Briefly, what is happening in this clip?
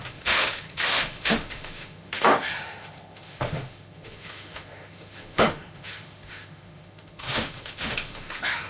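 Chef's knife cutting up a raw white cabbage on a plastic chopping board: irregular crisp crunches as the blade goes through the leaves and core, with knocks of the blade on the board.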